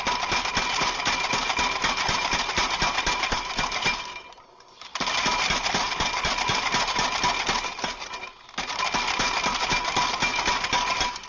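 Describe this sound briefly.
Homemade mechanical power hammer running, its ram hammering down on the combo dies in rapid repeated blows.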